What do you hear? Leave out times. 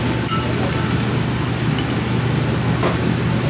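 Steaks sizzling steadily on a hot flat iron griddle, with three sharp clinks of metal kitchen utensils.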